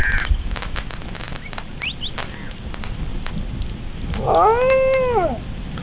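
A wild dingo howls once: a single call of a little over a second that rises and then falls in pitch. It is heard as a call to the rest of its pack.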